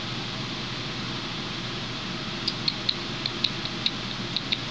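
Steady fan-like hiss with a faint low hum, and from about halfway a quick irregular run of light, high ticks.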